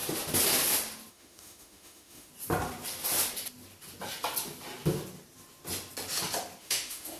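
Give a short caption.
Ocicat kitten scuffling as it wrestles and swats at a hand, with paws scrabbling on a hard surface and fur rubbing. It comes in irregular rustling bursts.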